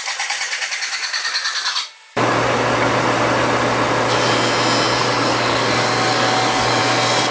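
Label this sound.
woodworking saws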